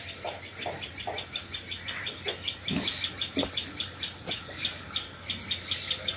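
A bird calling with a fast, even series of high chirps, about six a second, and a few short low grunts from pigs in their pens.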